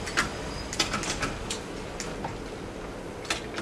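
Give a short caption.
A Matterhorn Gotthard Bahn train running on the track, its low rumble slowly fading as it moves away.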